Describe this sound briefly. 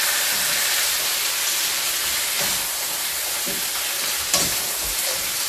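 Chicken pieces sizzling as they fry in a pan on a gas hob, stirred with a wooden spatula, with occasional knocks of the spatula against the pan.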